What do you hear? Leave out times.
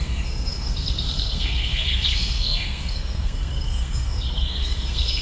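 A flock of small birds chirping and twittering in a dense, continuous chatter that swells and fades, over a steady low rumble.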